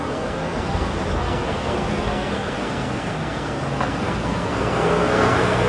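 City street traffic: a steady noise of vehicles with a low engine hum. A vehicle passes closer and louder about five seconds in.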